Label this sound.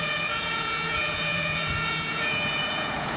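fire engine siren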